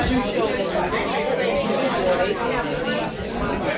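Several people talking at once in casual, overlapping chatter, no single voice standing out.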